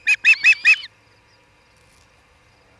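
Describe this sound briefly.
Osprey calling at the nest.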